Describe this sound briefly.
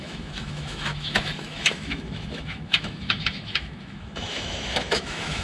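Scattered light clicks and taps of hands handling the clutch slave cylinder and its fittings on the gearbox while refitting it.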